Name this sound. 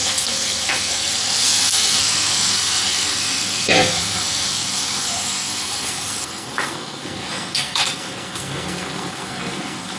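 frying food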